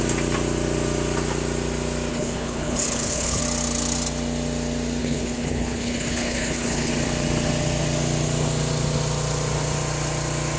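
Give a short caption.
Hydraulic firewood processor running steadily, its power unit and hydraulic pump holding a constant drone whose tone shifts a few times as the control levers are worked.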